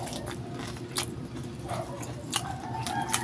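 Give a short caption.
Close-up chewing and lip-smacking clicks from eating fried chicken by hand.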